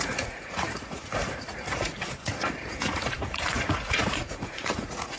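Footsteps and the taps of a walking stick on a rocky stone path: a dozen or so irregular clicks and knocks, the loudest about four seconds in.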